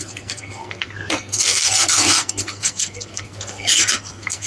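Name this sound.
packet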